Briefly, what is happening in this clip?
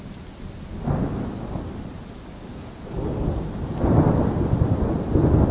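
Thunderstorm.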